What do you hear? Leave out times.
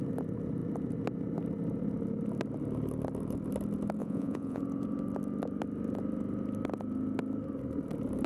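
Motorcycle engine running under load on a climb, its pitch stepping up and down with throttle and gear changes. Frequent sharp ticks of sleet striking the camera and a low wind rumble run underneath.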